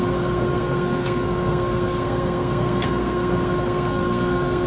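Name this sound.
table saw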